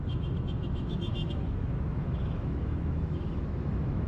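Steady rumble of street traffic heard from a bicycle riding among vehicles. A rapid, even ticking lasts about a second near the start, and two short bursts of it come later.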